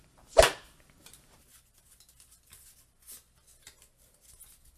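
A single sharp knock about half a second in, then faint scattered ticks and rustles of a stack of Pokémon trading cards being handled and shuffled by hand.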